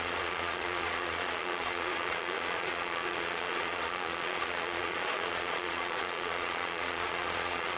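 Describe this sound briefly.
Metal lathe running steadily while a straight knurling wheel rolls against a spinning cast aluminium bar, a steady mechanical whir with a faint whine that does not change.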